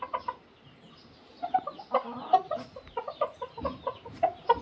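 A rooster and hen settled in a straw nesting box clucking softly in short, irregular repeated notes, with a pause about half a second in. The owner takes the rooster's clucking as him finding a better nesting box for the hen.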